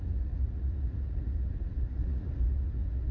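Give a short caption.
Car driving at road speed, heard from inside the cabin: a steady low rumble of engine and tyres on asphalt.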